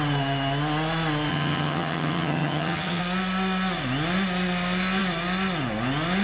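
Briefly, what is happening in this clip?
Large two-stroke chainsaw running near full throttle while cutting through a thick dead pine log.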